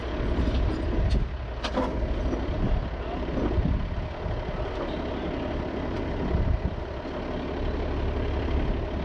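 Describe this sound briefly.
A large engine idling steadily, with a constant hum, and wind rumbling on the microphone.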